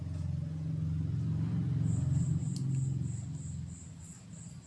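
A low rumble that swells to its loudest about halfway through, then fades. About two seconds in, a rapid, even series of short high-pitched chirps starts, about four a second.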